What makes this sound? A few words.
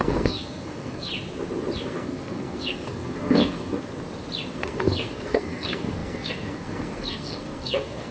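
sparrow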